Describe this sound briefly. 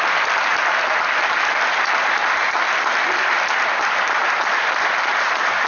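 Concert audience applause.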